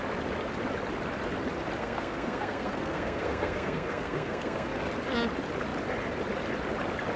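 Steady rushing of running water, with a single short duck call about five and a half seconds in.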